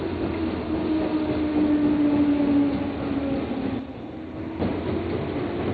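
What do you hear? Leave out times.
JR Osaka Loop Line electric train running, with wheels clattering over the rails.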